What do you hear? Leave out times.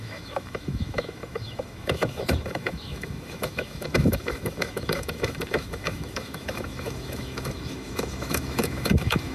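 A long-shafted hand tool working a screw through an access hole in the plastic dashboard trim.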